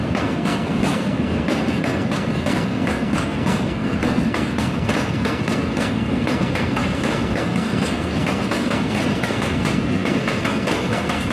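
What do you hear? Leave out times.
Freight train of loaded bogie hopper wagons rolling past, the wheels clacking over rail joints. The rumble and clacking grow steadily louder.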